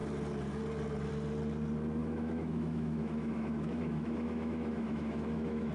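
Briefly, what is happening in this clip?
Wheeled Hyundai Robex excavator's diesel engine running steadily under load as the machine digs and swings a bucket of soil.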